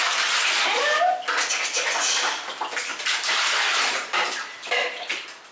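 Water splashing and being poured in a plastic baby bath tub around a toddler, in uneven surges with a few small knocks. A brief rising voice sound comes about half a second in.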